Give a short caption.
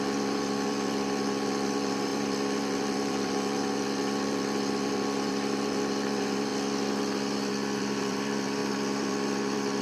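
Thermal-barrier-coating test rig running: a steady mechanical hum with several held tones, under the hiss of cooling air and small gas burner flames heating the test specimens.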